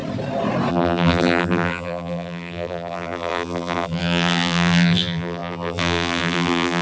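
Engine noise of passing motor vehicles, swelling and fading, loudest about four and a half seconds in.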